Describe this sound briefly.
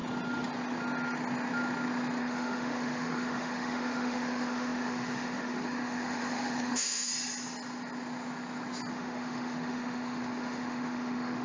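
Diesel engine of a Seagrave fire engine running with a steady hum as the rig is manoeuvred and backed into its firehouse.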